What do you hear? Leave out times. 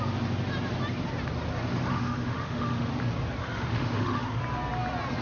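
Engines of a line of classic cars running steadily at low speed as they pass, over the chatter of a roadside crowd.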